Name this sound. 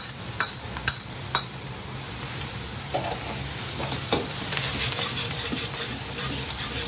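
wok stir-fry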